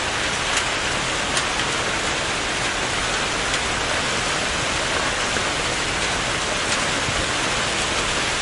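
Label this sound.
rain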